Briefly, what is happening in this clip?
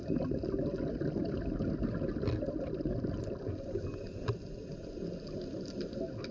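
Scuba regulator breathing heard underwater.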